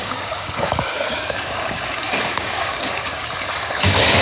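Pond water splashing and churning as a crowd of catfish thrash at the surface, feeding. There are a few small clicks about a second in and a louder burst of noise near the end.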